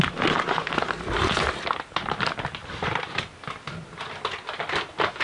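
Plastic packaging of a firework rocket assortment crinkling and rustling as it is handled and moved, with a single louder knock just after the start.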